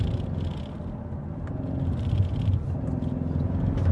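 2021 Ford Mustang EcoBoost's turbocharged four-cylinder engine running under load while the car is driven hard through bends, heard inside the cabin as a steady low drone with road noise.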